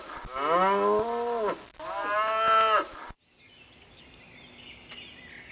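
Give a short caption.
A cow mooing: several long, drawn-out moos one after another.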